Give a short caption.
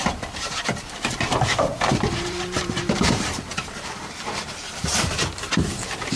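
Kelpie puppy moving about on a straw-strewn wooden floor: scratchy paw steps, straw rustling and small knocks against the boards.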